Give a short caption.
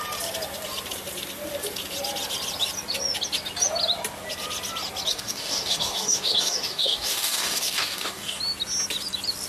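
Birds chirping and singing: many short rising and falling calls.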